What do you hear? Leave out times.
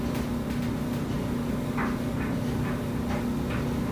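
Front-loading clothes dryer running: a steady hum and low rumble from the turning drum as the load tumbles, with faint scattered clicks.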